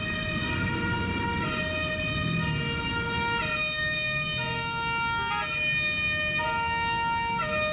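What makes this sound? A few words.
siren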